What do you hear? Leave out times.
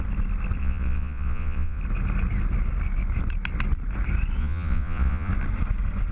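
Onboard sound of a radio-controlled car driving: a steady low rumble, with a motor whine that rises and falls in pitch as the car speeds up and slows.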